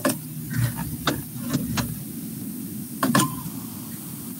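About half a dozen faint, sharp clicks at irregular intervals from a computer's mouse and keys being worked, over a low steady hum.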